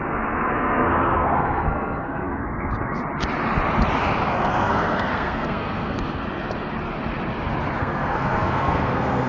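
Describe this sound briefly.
Road and wind noise of a moving car, a steady rush that swells and eases a few times.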